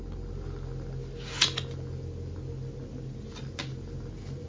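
A few short clicks and snaps of a deck of playing cards being handled as a card is pulled and flipped, the sharpest about one and a half seconds in. Under them runs a steady low hum of room tone.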